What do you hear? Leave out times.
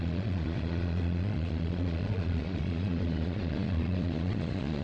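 Mixed freight train's tank cars and boxcars rolling steadily past on the rails, a continuous low noise of wheels and cars.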